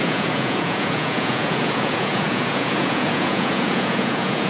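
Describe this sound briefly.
Steady, even roar of an Ashross RUMig rail car unloading system at work, unloading coal cars onto its discharge conveyor.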